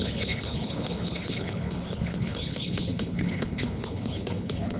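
Rapid, even clicking taps, about five a second, as a rubber puncture patch on a motorcycle inner tube is pressed down with a tool to bond it, over a steady low hum.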